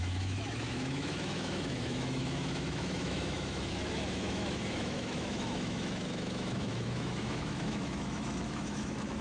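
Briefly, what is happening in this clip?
Engines heard from inside a push truck as it push-starts a sprint car.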